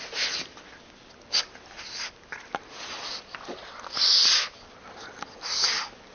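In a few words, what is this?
dog breathing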